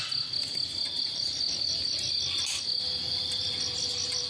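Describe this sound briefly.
Insect chorus: a steady, high-pitched trilling that pulses in a fast, even rhythm.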